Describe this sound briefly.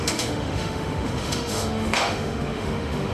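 Metal spoon scraping and clinking against a stainless steel saucepan and small ceramic bowls as crab meat is spooned out, a few sharp clinks spread through, over a steady low hum.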